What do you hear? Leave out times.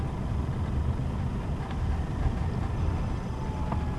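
Inside a moving Scania K124 city bus: the rear-mounted straight-six diesel running with steady road noise.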